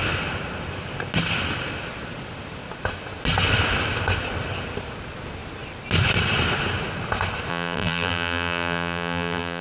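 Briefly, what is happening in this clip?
Aerial firework shells bursting in the sky one after another.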